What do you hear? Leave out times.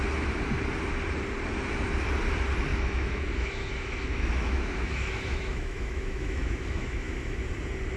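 Steady rush of wind buffeting the microphone and water hissing under a wakeboard towed at speed behind a motorboat, with a low steady hum underneath.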